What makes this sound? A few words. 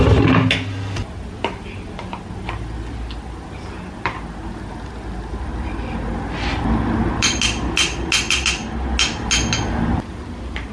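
kitchenware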